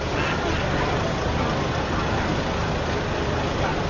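Busy street ambience: a steady low rumble of idling and slow-moving vehicles, with a crowd chattering.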